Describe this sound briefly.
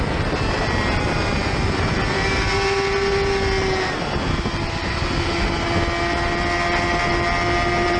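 Yamaha R6's inline-four engine revving hard, heard from an onboard camera over wind rush.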